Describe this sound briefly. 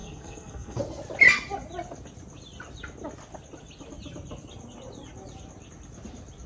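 A flock of chickens clucking softly and intermittently while they feed on the ground.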